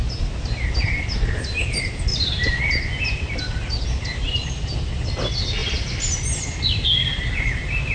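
Several songbirds singing faintly at once: quick repeated high chirps and short trills, some falling in pitch, overlapping one another, over a faint low rumble.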